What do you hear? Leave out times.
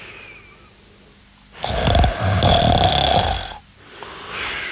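A man snoring in a slow, regular rhythm.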